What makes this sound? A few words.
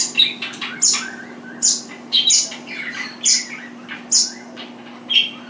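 bird pecking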